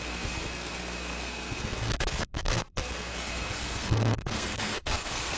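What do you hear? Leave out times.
Loud, steady static hiss from an analog FPV video receiver.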